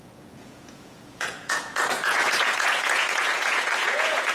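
Audience applauding: a few scattered claps about a second in, then full applause from about one and a half seconds in.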